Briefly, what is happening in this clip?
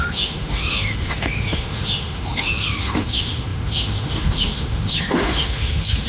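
Several young kittens mewing over and over in short, high, arching mews.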